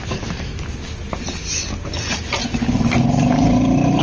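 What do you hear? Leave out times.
Scattered knocks and footfalls on wooden steps and a gangway as bags are carried aboard a houseboat.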